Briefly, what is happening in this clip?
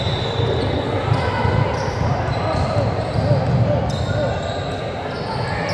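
Basketball being dribbled and bounced on a hardwood gym floor during a game, with players' and spectators' voices echoing in the large hall. A few brief high-pitched tones cut through.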